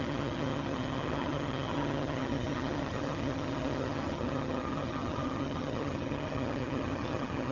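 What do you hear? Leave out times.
Musashino Line electric commuter train running between stations, heard inside the car: a steady rumble of wheels on the track.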